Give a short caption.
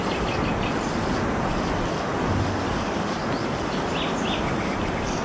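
Steady outdoor rush of wind and water over a river, with a few short bird chirps now and then.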